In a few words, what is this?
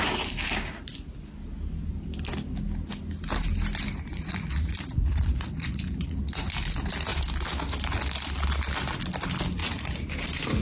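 plastic bag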